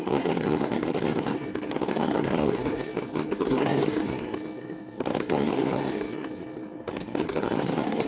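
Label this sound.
fireworks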